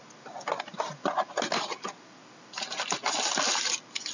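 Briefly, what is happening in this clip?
Cardboard trading-card box being opened and handled: scattered clicks and taps.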